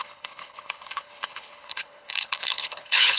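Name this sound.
hand tool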